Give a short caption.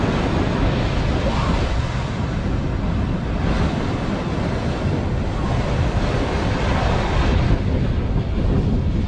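Strong tropical-storm wind gusting on the microphone over heavy surf breaking against the seawall and rocks.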